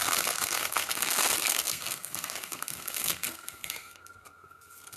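Plastic wrapper of a Hot Wheels Mystery Models blind pack being torn open and crinkled by hand. The crinkling is dense and loud for the first two seconds, then thins to a few light crackles and dies away after about three and a half seconds.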